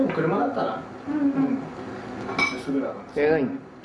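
Indistinct conversational voices of people talking at a table, coming and going in short phrases.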